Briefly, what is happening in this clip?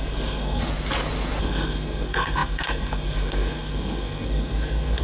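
Scattered clicks and light knocks of a handheld DSO 094 oscilloscope being handled, its buttons pressed and a probe cable fitted, some in quick clusters, over a faint steady low hum.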